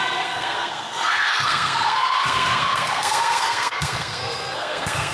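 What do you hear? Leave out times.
Volleyball rally in a gym: a few sharp smacks of hands hitting the ball.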